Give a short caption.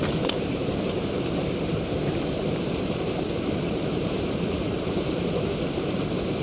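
Steady wind noise buffeting the microphone.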